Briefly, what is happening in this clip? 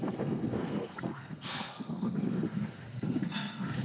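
Wind buffeting the microphone and water lapping and sloshing along a kayak's hull as it moves through shallow water, in uneven surges.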